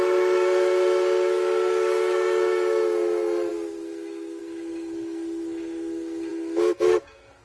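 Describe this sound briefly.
Hancock short-bell three-chime steam whistle on East Broad Top No. 16 sounding a steady chime chord over a hiss of steam.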